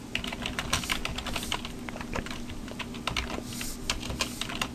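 Typing on a computer keyboard: a run of quick, irregular keystrokes, fairly faint.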